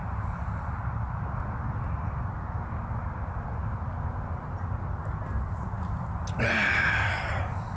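A man sounds a loud, breathy gasp lasting about a second after chugging a 40 oz bottle of malt liquor, about six and a half seconds in, over faint steady outdoor background noise. A short sharp click follows near the end.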